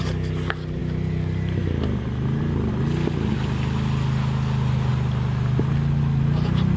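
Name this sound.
ATV engine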